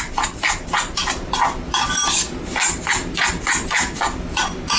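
A spoon stirring coarse pink Himalayan salt mixed with coconut oil in a bowl: quick, repeated gritty scrapes and clinks, about four a second.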